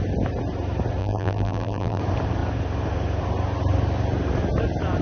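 Vehicle engine and road noise at a steady cruise, with wind rushing over the microphone.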